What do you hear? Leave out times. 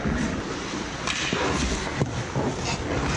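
Hockey skates scraping and carving the ice close by, with scattered sharp knocks of a stick and goalie pads striking the ice.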